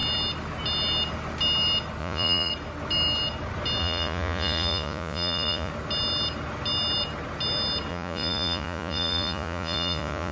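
Reversing alarm of a SOCMA 10-ton forklift beeping about three times every two seconds as the truck backs up, over its engine running steadily; the beeping stops near the end.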